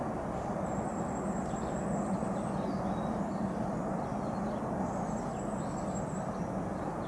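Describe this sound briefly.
Distant, steady rumble of an Embraer Phenom 300 business jet's twin turbofans at low power as it taxis slowly along the runway after landing.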